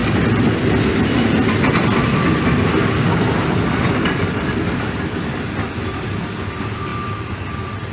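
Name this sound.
steam train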